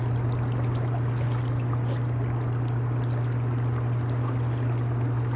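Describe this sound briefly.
Pool water splashing and trickling as a wet dog climbs out of the pool up the steps, water dripping and running off its fur and life jacket, over a steady low hum.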